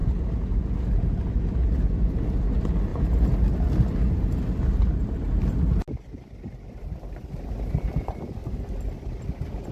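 4x4 vehicle driving on a rough gravel track, heard from inside the cabin: a steady low rumble of engine and tyres on gravel. About five and a half seconds in it cuts off suddenly, leaving quieter wind noise on the microphone.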